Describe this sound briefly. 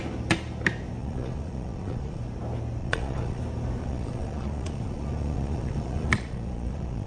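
Metal chopsticks clicking against each other and against a plate as food is picked up.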